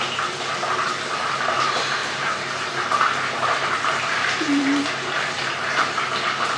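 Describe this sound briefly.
Flour-coated chicken pieces deep-frying in hot oil in a pot: a steady sizzle with crackling spatters.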